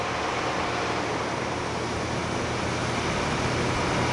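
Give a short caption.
Truck-mounted borewell drilling rig running steadily, its engine and drill head making a continuous loud machine noise.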